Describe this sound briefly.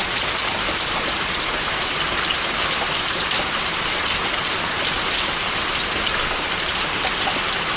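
Steady rain falling, with water dripping off a house's roof edge: an even hiss sprinkled with many small drop ticks.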